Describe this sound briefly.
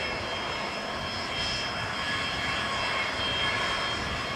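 The twin Williams FJ44-4A turbofans of a Cessna Citation CJ4 business jet running at taxi power: a steady whine of several high tones over a rushing hiss.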